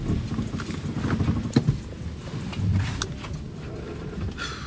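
Low rumble inside a car cabin with scattered light knocks and clicks, a sharper knock about one and a half seconds in, and a brief high-pitched sound near the end.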